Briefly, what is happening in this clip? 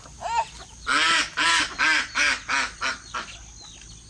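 Backyard chickens clucking and small chicks peeping throughout.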